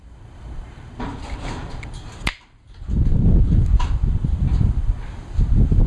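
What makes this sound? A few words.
flint pressure flaking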